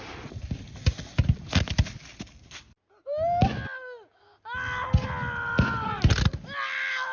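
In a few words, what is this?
child voice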